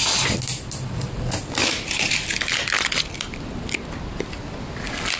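A steel tape measure retracting with a rasping whir that fades out within the first second, followed by a few faint, scattered clicks of handling.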